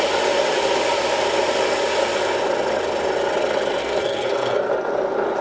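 Drill press running while a water-fed sintered diamond core drill grinds into an aluminum oxide dressing stick, a steady gritty rasp over the motor hum. The grinding strips the glazed glass and a layer of metal off the drill tip to expose fresh diamonds. The rasp stops sharply about four and a half seconds in, leaving the drill press running.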